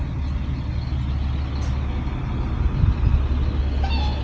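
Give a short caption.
Harley-Davidson Road Glide Special's V-twin engine idling steadily.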